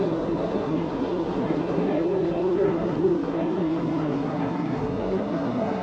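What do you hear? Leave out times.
DFW SkyLink automated people mover car running along its guideway, heard from inside the car. Over a steady running noise.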